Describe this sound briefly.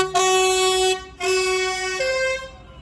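A two-tone siren on a vehicle in the convoy, switching back and forth between a low and a high note.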